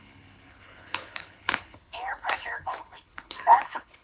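Eye Oasis 2 eye massager's recorded voice prompt talking faintly, after a few sharp clicks from its buttons being pressed about a second in.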